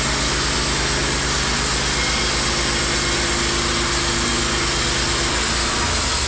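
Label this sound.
bandsaw mill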